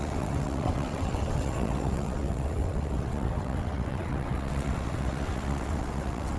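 Street traffic noise: a steady low rumble of cars and vans moving past, with a brief knock about a second in.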